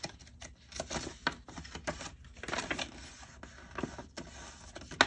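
Paper rustling and crinkling as a folded instruction manual is handled and unfolded, in quick irregular crackles with a sharper one about four and a half seconds in.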